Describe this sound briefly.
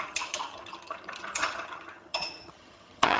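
A chopstick stirring coffee and sweetened condensed milk in a glass tumbler, clinking rapidly against the glass.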